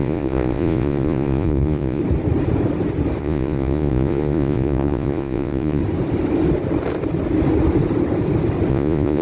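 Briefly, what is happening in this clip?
Strong wind and heavy seas breaking against a bulk carrier's bow, with wind buffeting the microphone. The noise is steady and swells now and then as gusts and waves come through.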